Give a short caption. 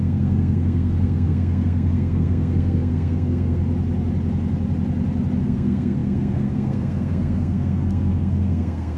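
Dodge Challenger R/T's 5.7-litre HEMI V8 with exhaust cutouts, idling.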